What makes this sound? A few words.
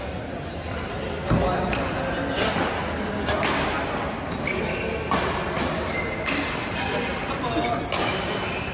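badminton racket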